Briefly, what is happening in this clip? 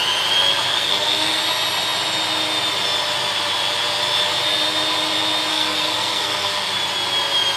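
Front-loading washing machine tumbling its wash load.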